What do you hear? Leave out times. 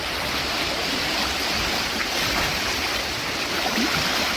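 Steady sound of flowing creek water, unchanging throughout.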